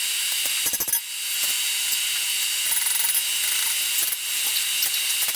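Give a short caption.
Hand hammer striking a hot 5160 steel bowie knife blade on an anvil.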